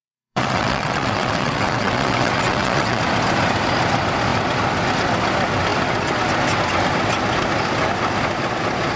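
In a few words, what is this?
tractor engine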